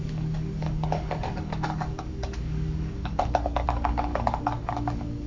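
Two quick runs of light, sharp plastic clicks, the second denser and louder, from a pink plastic detangling hairbrush being handled close to the microphone.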